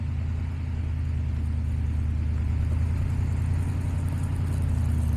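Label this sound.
truck engine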